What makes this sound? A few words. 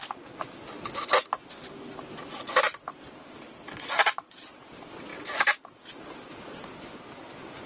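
impact driver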